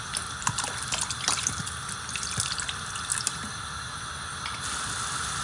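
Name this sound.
boiling water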